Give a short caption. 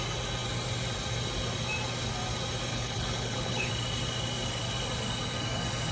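A steady mechanical hum with a few faint high-pitched tones over it, unchanging throughout.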